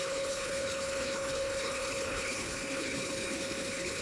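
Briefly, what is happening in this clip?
Handheld vacuum cleaner running steadily with a constant whine.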